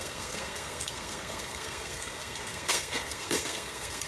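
Steady rain falling, with two sharp hits a little over half a second apart near the end, the second the louder, as a sword swing strikes a can.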